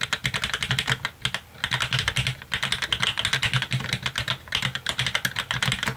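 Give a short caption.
Continuous typing on an LZ-CLS mechanical keyboard with lubed Cherry MX Vintage Black linear switches, KBDLAB 60 g springs and an aluminium half plate. It is a dense run of keystrokes with a couple of brief pauses.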